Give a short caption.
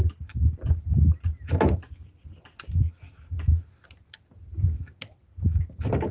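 Irregular wooden knocks and thumps with light clicks as a pole and rope are handled against a wooden boat.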